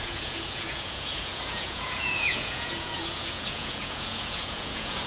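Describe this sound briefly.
Village dawn ambience: a distant rooster crowing and birds chirping over a steady background hiss.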